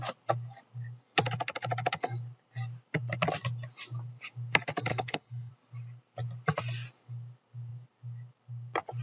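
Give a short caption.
Typing on a computer keyboard: short bursts of keystrokes with pauses between them.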